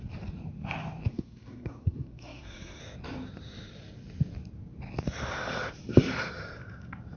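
A person breathing close to the microphone in soft, irregular puffs, with a couple of light clicks.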